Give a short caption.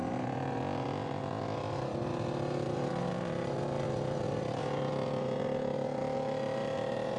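Excavator-mounted hydraulic vibratory pile driver running with a loud, steady, even hum as it drives a steel pipe pile, over the excavator's diesel engine.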